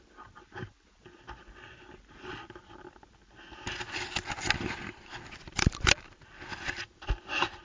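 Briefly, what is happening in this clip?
Handling noise of a camera in paragliding gear: scattered knocks and scrapes over a steady hiss.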